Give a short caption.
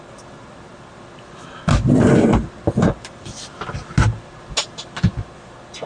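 Bench handling noise.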